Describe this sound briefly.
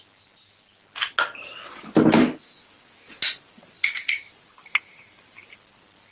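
A series of sharp clicks and knocks as small tools and parts are handled close to the phone's microphone during a coil build.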